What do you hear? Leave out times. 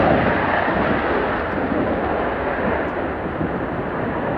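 Mitsubishi F-2's single F110 turbofan running at full afterburner on takeoff.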